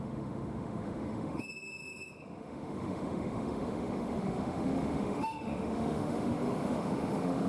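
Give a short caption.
Class 754 diesel locomotive running as it draws a passenger train into the station, growing louder as it comes close and passes.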